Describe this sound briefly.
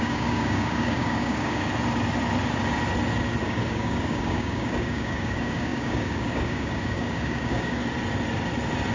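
Hitachi ZX350LC-3 excavator's Isuzu 6HK1 six-cylinder diesel engine running steadily, a deep rumble with a steady high whine over it.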